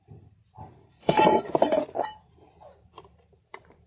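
Small metal parts of a chain saw attachment clinking and rattling together as they are handled: one burst of clinks a little over a second in, lasting about a second, with a few faint ticks before and after.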